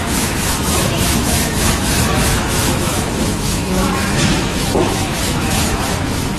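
Rhythmic back-and-forth rubbing of a hand tool against a partition wall, about three strokes a second, with a brief squeak about four and a half seconds in.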